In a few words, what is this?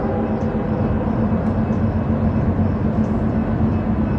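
train horn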